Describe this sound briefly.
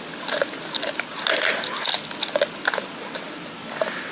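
An Appenzeller Mountain Dog × Stabijhoun cross chewing raw meat close up, with irregular bites and sharp crunches.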